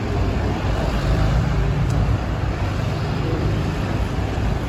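A car engine idling with a steady low rumble.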